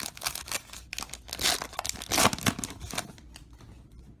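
Crinkling and tearing of a trading-card pack's wrapper as it is ripped open by hand, a dense run of crackles that is loudest in the middle and stops about three seconds in, leaving only faint handling.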